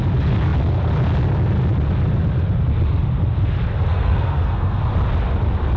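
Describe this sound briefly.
Airliner engines running continuously, heard through heavy wind buffeting on the microphone.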